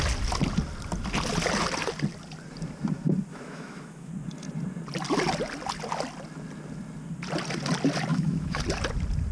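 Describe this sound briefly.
A musky thrashing in a landing net beside a boat, splashing water in several bursts.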